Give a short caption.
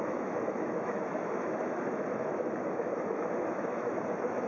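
Steady rush of churning water in a motor ferry's wake, with wind buffeting the microphone.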